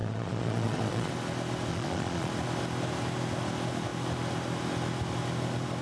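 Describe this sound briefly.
Small tiller outboard motor pushing a jon boat at steady speed, a constant low engine hum.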